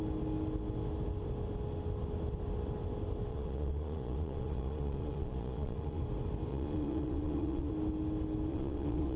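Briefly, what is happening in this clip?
Onboard recording of a small RC model aircraft's electric motor and propeller whining steadily in flight.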